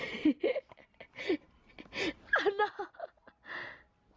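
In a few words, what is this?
voice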